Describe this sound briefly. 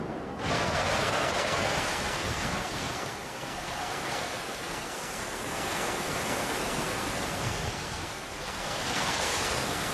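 Rushing sea and wind noise, steady.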